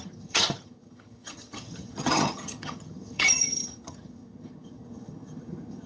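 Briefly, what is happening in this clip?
Spark plug wrench working a spark plug loose on a backpack brush cutter's engine.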